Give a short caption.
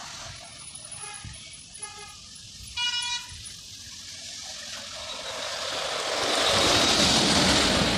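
Highway traffic going past close by.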